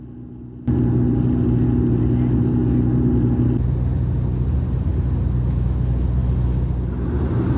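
Dash 8 Q300 turboprop engine and propeller drone in cruise, heard in the cabin beside the engine: a steady low hum with several steady tones. It is quieter at first, then jumps suddenly to loud about half a second in.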